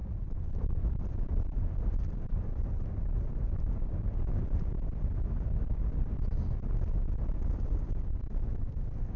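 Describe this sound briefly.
Wind from a paraglider's flight buffeting the camera microphone: a loud, steady low rumble.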